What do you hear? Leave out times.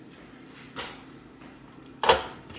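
Battery harness connector being handled and pushed onto the battery pins of a fire alarm control panel: a few light clicks and knocks.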